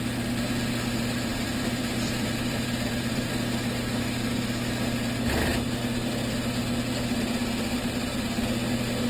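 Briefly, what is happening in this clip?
Vertical milling machine spindle running steadily.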